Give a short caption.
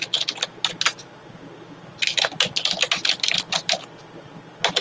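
Typing on a computer keyboard: two quick runs of keystrokes.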